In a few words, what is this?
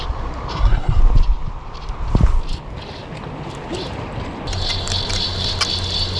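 fly reel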